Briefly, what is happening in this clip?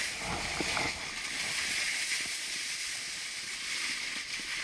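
Snowboard sliding over packed snow.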